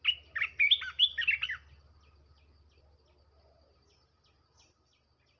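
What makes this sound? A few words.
bulbul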